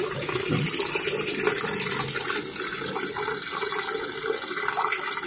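Water pouring steadily from the inlet into the drum of a Sanken top-loading washing machine. The fill runs on past the set water level: the inlet is not shutting off.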